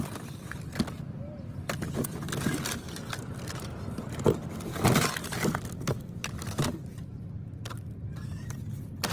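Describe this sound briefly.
Discarded mobile phones, screens and plastic housings clattering and clinking against each other in a cardboard box as a hand rummages through them and lifts pieces out, many sharp clicks and knocks throughout.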